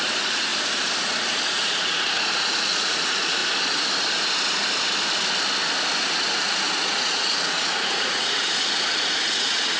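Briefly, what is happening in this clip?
NLB Spin Jet surface-prep head blasting water at 40,000 psi from its spinning nozzles against a floor: a loud, steady hissing roar.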